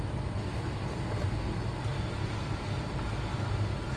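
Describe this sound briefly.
A steady low hum and hiss, with a few faint clicks from a knife slicing peeled bananas, the pieces dropping onto a stainless steel plate.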